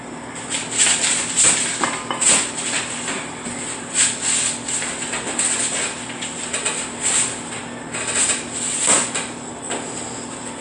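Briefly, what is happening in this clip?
Hard, rapid breathing of a woman straining through a set of barbell hip thrusts, the breaths coming in short bursts.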